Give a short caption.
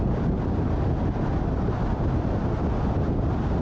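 Steady wind and road rumble of a car being driven along a highway, a constant low-heavy rush with no distinct engine note.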